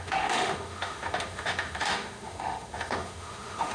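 Knocks and clicks of the fountain's header cover being handled and seated onto the top bar of its stainless frame: a handful of irregular sharp knocks, the strongest about half a second and about two seconds in.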